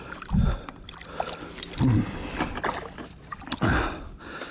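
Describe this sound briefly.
Water splashing and sloshing as a hooked catfish thrashes at the surface beside a kayak's landing net.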